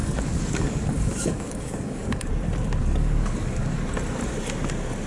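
Car engine and tyres rumbling, heard from inside the cabin, as the car drives across wet sand and a shallow river on a beach, with a few sharp ticks.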